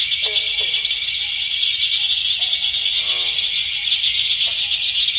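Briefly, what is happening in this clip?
Night chorus of insects, a steady high shrill trill.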